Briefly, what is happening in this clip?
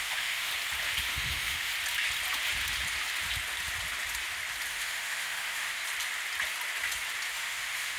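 Steady rain falling: an even hiss of drops with scattered sharper drip clicks.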